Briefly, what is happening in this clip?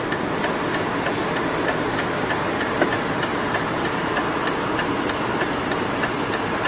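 Steady noise inside a slowly moving car, with a faint regular ticking running through it.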